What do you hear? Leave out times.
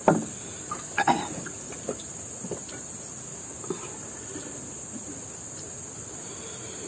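Steady, high-pitched insect chorus from the surrounding forest, with a few scattered clinks of spoons on plates and pots.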